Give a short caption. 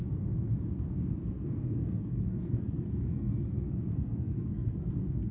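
Steady low drone inside the cabin of a Boeing 737-800 in flight: the CFM56-7B engines and the airflow over the fuselage, heard from a window seat over the wing. It holds even throughout.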